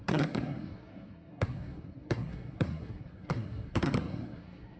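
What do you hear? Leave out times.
Daytime fireworks shells by Senatore Fireworks bursting in the sky.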